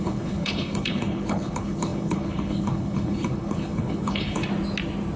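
Snooker balls clicking: two sharp clicks about a second in, the cue ball struck and then meeting an object ball, followed by fainter scattered ticks over a steady low hum.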